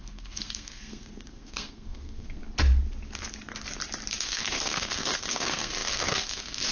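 Plastic shrink-wrap film being cut open and pulled off a CD digipak, crinkling. There is a single knock about two and a half seconds in, and the crinkling grows dense over the last three seconds.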